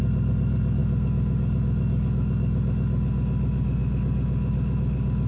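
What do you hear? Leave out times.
2011 Ford Mustang GT's 5.0 V8 idling steadily through its exhaust just after a cold start.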